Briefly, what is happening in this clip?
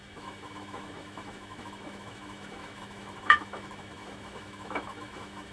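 Beko front-loading washing machines in a delicate wash cycle.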